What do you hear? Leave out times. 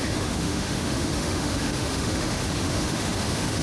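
Muddy floodwater rushing over the edge of a flooded road in a long, wide cascade: a loud, steady rushing noise, heaviest in the low end.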